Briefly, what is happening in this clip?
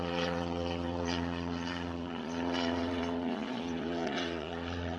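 Cessna 172 single-engine propeller plane flying overhead, its piston engine and propeller droning steadily.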